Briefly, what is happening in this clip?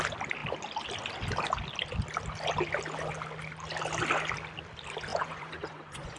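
Small wind-driven waves lapping and trickling in shallow water, with many small irregular splashes and ticks.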